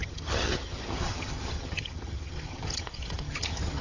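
Close handling noise as an angler unhooks and sorts fish at an ice hole: rustling of a winter jacket sleeve and light crunching, with a soft swish about half a second in and a few short, sharp clicks after it.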